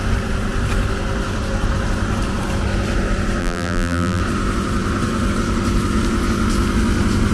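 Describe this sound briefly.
Steady mechanical hum with a few constant tones, like a motor or machine running without change.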